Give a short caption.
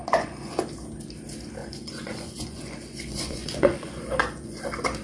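A large dog chewing and biting a tennis ball: irregular wet crunches and clicks of teeth on the ball, coming in louder spells several times.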